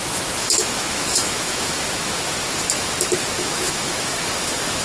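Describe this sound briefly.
Thin wooden plank being split and cut by hand with a knife into kindling: irregular, scattered sharp clicks and small cracks of the wood over a faint steady hiss.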